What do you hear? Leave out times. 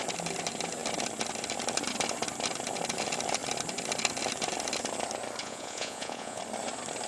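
Hexbug vibrating toy robot buzzing, its fast steady rattle of legs and body against the plastic arena floor and wall.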